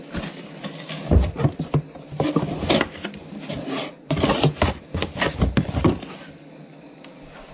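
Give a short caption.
A cardboard camcorder box handled in the hands.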